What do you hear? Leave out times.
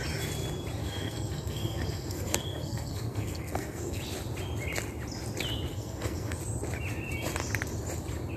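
Footsteps walking on a leafy dirt woodland trail, with many small birds chirping in short calls throughout, over a steady low rumble.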